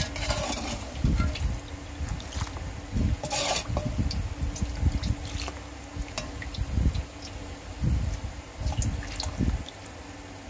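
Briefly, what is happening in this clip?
A ladle stirring and scooping stew in a metal cooking pot, with liquid splashing and pouring from the ladle into a bowl.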